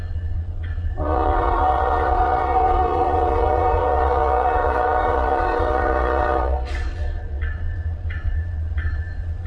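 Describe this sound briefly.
Canadian Pacific diesel freight locomotive approaching over a steady low rumble.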